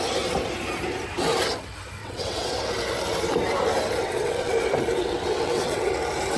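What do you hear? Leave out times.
Electric motor and gearbox of a 1/10-scale RC crawler whining steadily as it crawls over rough ground, with tyres rubbing and scraping.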